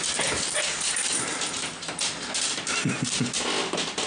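A French bulldog making three short, low sounds in quick succession about three seconds in, with light clicks and taps scattered around them.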